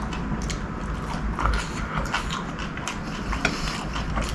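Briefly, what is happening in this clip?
Close-miked eating of a fried chicken samosa: chewing with many irregular crunches and mouth clicks.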